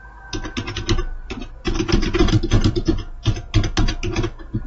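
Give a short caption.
Computer keyboard being typed on in quick runs of keystrokes, entering a web search query.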